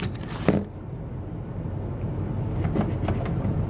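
A screwdriver clicking and knocking against the plastic valve assembly as it is fitted to the spring cartridge's Phillips centre screw, then a few faint ticks as the screw is turned. Under it, a steady low rumble.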